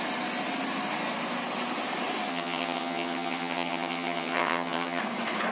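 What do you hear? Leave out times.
Komatsu PC450 hydraulic excavator's diesel engine running steadily under work.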